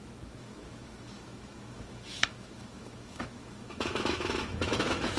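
Handling of small metal parts and tools on a workbench: one sharp click about two and a half seconds in and a lighter tap a second later, then a dense rustling, crackling sound from about four seconds in.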